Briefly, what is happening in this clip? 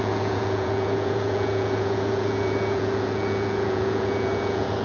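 Steady engine drone from the hoisting machinery at work on a street site, with a faint, evenly repeating high beep.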